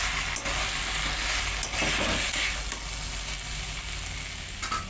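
Sima alu (flat beans and potatoes) in masala sizzling in a steel kadai, stirred with a steel spatula that scrapes and clicks against the pan a few times.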